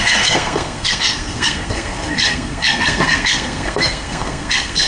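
Young hand-reared lovebirds giving short, repeated high chirps, about two a second, with wood shavings rustling under hands in a box and a sharp tap about four seconds in.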